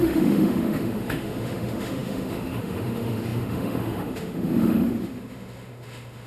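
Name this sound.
roller coaster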